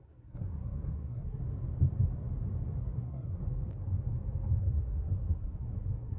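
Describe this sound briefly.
Car cabin noise while driving.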